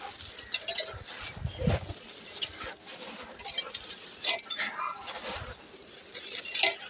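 Dry sand-cement lumps with small stones crushed and crumbled by bare hands: irregular gritty crunching and crackling, with stones clinking against each other, and a soft thump about one and a half seconds in.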